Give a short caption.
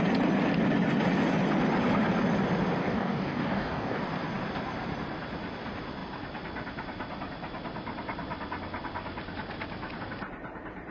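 Wagons and brake van of an 00 scale model goods train rolling along the track, wheels rumbling and clicking over the rail joints, fading steadily as the train runs away.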